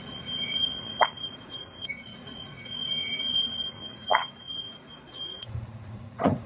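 A car tyre squashing a soft rubber squishy ball: two short squeaks about three seconds apart, over a steady high-pitched tone that breaks off once and then stops about five and a half seconds in. A low steady hum follows.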